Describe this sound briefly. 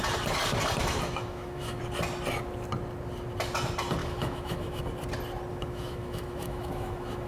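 Drawknife shaving a wooden axe handle clamped in a vise: repeated scraping strokes peeling curls off the handle's top end, the first few the loudest. The wood is being pared down so the handle fits the axe head's eye and the head sits straight.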